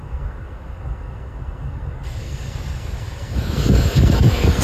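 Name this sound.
wind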